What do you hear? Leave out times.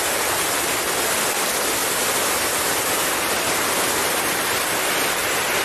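Fountain water splashing steadily into its pool, an even hiss.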